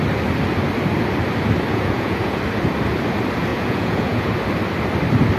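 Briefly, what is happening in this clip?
Wind buffeting a phone's microphone.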